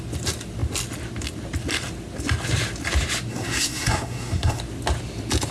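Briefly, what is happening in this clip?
Fork mashing avocado in a plastic food container: irregular clicks and taps of the metal fork against the plastic.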